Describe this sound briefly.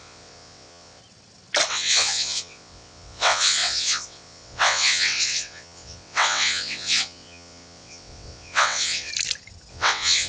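Water splashing close to the microphone.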